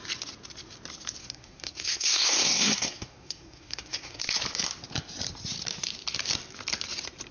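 A foil baseball card pack (1989 Upper Deck) being torn open, with one loud rip about one and a half seconds in. After it, the foil wrapper crinkles and rustles as the cards are pulled out.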